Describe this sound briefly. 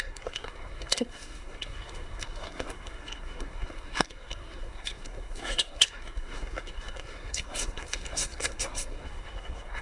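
Close-miked eating: a person biting and chewing broccoli and mouthfuls of dark sauced noodles, with many short wet clicks and smacks over a steady low hum.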